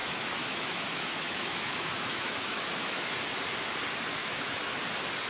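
Steady rushing of a nearby waterfall: an even, unbroken hiss of falling water.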